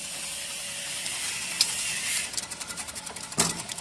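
Banana chips slicing machine running steadily, its motor humming and the rotating cutter hissing as it slices produce fed down the feed tubes. A sharp click about two seconds in and a louder knock near the end.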